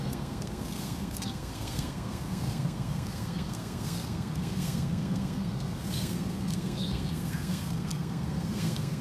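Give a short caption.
Rock pigeons pecking at asphalt: faint, irregular taps over a steady low rumble, with a few brief high chirps.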